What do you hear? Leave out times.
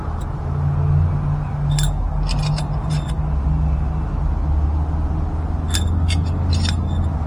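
Scattered metallic clicks and clinks from a double-flaring tool being handled and fitted onto its flaring bar around a brake line, over a steady low hum.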